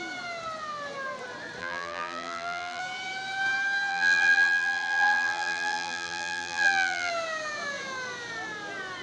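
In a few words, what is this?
siren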